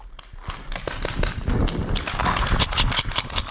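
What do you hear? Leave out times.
Paintball markers firing: bursts of sharp pops in quick succession.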